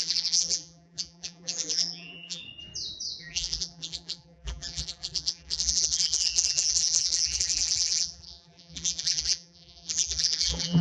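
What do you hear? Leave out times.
Caged olive-backed sunbird (sogon) singing loudly in long, rapid, high-pitched trilling runs, broken by short falling whistles and quick chips.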